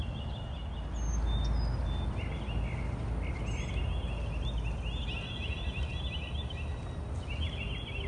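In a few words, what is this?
bird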